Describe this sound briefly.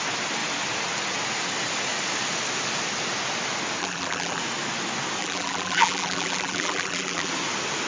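Steady rushing hiss of water spilling over small stone cascades between garden pools.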